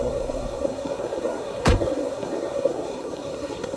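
Night crickets chirping in a faint, steady pulse, with a film-score tail fading out at the start. About two seconds in comes a single sharp thud, a car door shutting.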